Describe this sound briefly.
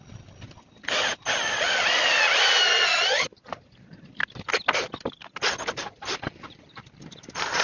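Hand tools working on an old handsaw's wooden handle.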